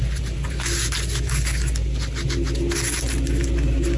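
A small paintbrush scratching and dabbing on paper in quick, faint strokes, with some paper rustling, over a low steady hum.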